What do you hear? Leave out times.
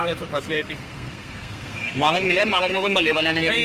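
A man speaking, with street noise behind him.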